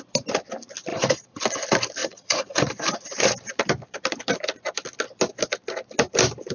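Trading cards and their cardboard box being handled: a quick, irregular run of taps, clicks and rustles, with two sharper knocks near the end.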